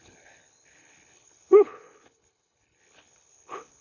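Steady high-pitched buzzing of forest insects throughout. A man's short, loud vocal exclamation comes about two seconds in, and a fainter one near the end.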